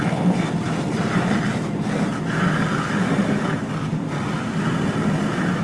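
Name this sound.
siren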